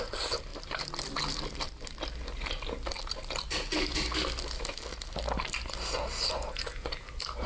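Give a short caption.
A person biting into and chewing a soy-glazed teriyaki chicken leg, with many quick, irregular wet clicks of mouth and meat.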